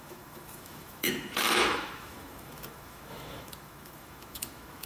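A small metal object knocking against a hard surface: two quick clinks about one and a half seconds in, the second louder and ringing briefly. Faint small clicks of phone parts being handled.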